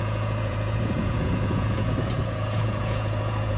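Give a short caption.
Diesel engines of a JCB 3DX backhoe loader and a Swaraj 735 FE tractor running steadily with a deep hum while the backhoe loads soil into the tractor's trolley.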